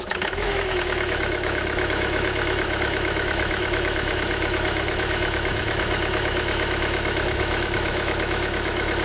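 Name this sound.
diesel engine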